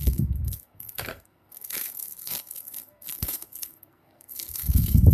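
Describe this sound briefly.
Clear cellophane shrink-wrap being cut and torn off a perfume box, crackling and crinkling in repeated bursts, with a dull low rumble from handling under some of them.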